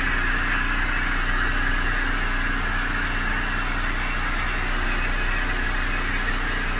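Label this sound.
truck engine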